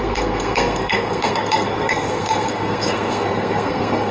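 A spatula tapping and scraping against a glass bowl and a metal pan while a thick milk mixture is scraped out and stirred in. It makes a run of irregular light clacks, thinning out after about two and a half seconds.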